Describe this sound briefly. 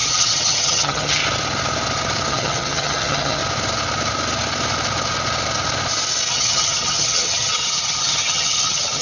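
Homemade circular saw bench ripping wooden slabs.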